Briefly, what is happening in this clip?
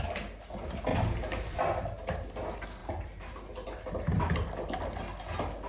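A Rhodesian Ridgeback eating soft, wet food from a stainless steel bowl.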